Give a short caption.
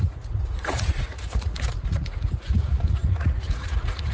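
Light rustling and tapping as a cut-to-fit window covering is handled and pressed into an SUV's rear door window frame, with scattered short clicks over a steady low rumble.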